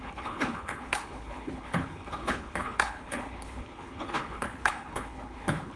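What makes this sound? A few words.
table tennis ball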